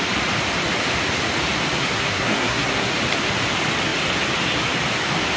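Steady, loud rushing of water, an even hiss without rhythm, cutting in abruptly at the start.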